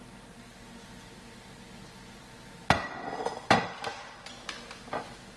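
A glass mixing bowl knocked down onto the kitchen counter, two loud knocks about a second apart with some clatter, followed by a few lighter taps of a spatula against the glass.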